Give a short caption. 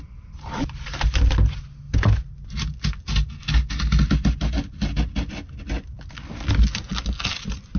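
Hand-handling noises of a template and mount being fitted against a wall: irregular scrapes, rubs and knocks.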